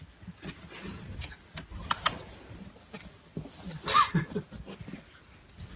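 Light clicks and scrapes on a cardboard box as it is handled with a cat inside, with two sharp clicks a little over one and a half seconds in. A short cat call comes about three and a half seconds in.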